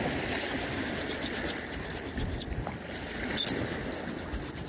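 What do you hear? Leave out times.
Wooden hand-drill spindle spun back and forth between the palms, grinding and squeaking in a charred notch of a wooden fireboard to make fire by friction.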